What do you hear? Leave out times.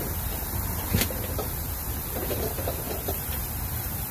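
Sliced vegetables sizzling on a hot flat-top gas griddle, a steady high hiss. Three sharp knocks break in.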